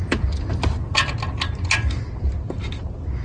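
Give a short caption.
Light, irregular metallic clicks of a hand tool, wrench or ratchet, on the bottom bolts of a newly fitted water pump, checking that they are tight. A steady low hum runs underneath.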